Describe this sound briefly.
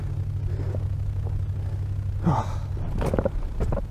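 A man breathing hard as he clambers over boulders and shingle, with scattered footsteps on the stones over a low steady rumble.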